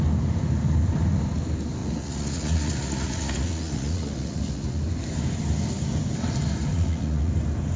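Car driving on a wet street, heard from inside the cabin: a steady low engine and road rumble with tyre hiss on wet asphalt that swells a few times.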